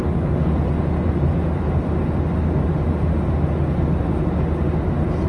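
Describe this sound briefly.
Boeing 737 in flight, heard inside the cabin: a steady drone of turbofan engines and airflow, a low hum under an even rush that does not change.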